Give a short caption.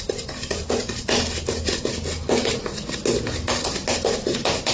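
Shaving brush working lather onto a face and neck: quick, irregular, scratchy strokes of wet bristles on skin.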